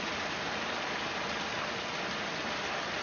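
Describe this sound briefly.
Running water pouring over a small cascade, a steady, even rush.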